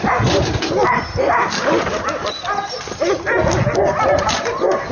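Dogs barking and yipping, many short calls in quick succession.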